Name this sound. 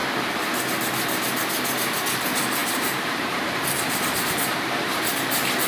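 nail clipper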